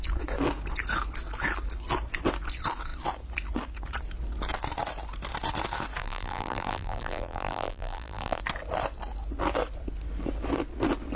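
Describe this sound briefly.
Ice chunks coated in matcha powder being bitten and chewed close to a clip-on microphone: a dense, unbroken run of crisp crunches.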